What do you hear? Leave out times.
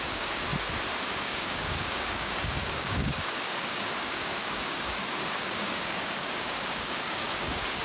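Waterfall cascading over a steep rock face: a steady, unbroken rush of falling water.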